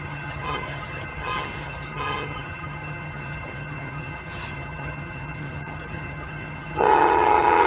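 A low rumble from an approaching train, with a few short pitched toots early on. About six and a half seconds in, a loud, sustained locomotive horn blast begins and holds.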